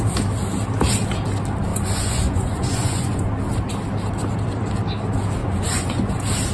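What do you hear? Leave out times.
Cloth rubbing mink oil into a pebble-leather bag strap: soft, irregular scratchy rubbing with a few faint taps, over a low steady hum.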